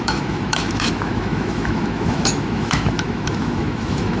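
Metal spoon mixing a potato, chickpea and tomato filling in a plastic bowl, with several sharp clicks of the spoon against the bowl, the loudest about three seconds in.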